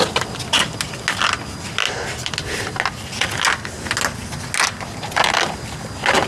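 Irregular metallic clinks, taps and short scrapes from hand work at a semi truck's drive-axle wheel hub, as hub parts and their gaskets are worked loose by hand.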